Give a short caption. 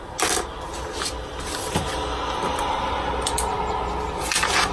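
Paper and notebooks handled on a desk: pages turned and a notebook set down and shifted. Several sharp taps and knocks.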